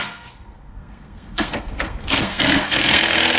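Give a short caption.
Cordless impact driver hammering a nut tight on a truck-frame bolt, in two short runs.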